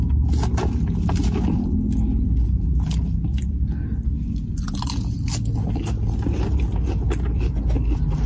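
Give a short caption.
Close-up chewing and crunching of a mouthful of buffalo chicken salad with crisp lettuce, many small crisp crunches throughout over a steady low hum.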